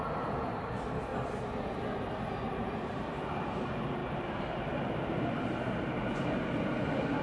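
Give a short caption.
Yokohama Minatomirai Railway Y500-series electric train pulling into a subway platform: its motor whine falls steadily in pitch as it slows.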